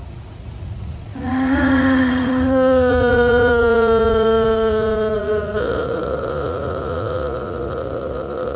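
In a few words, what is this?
human voice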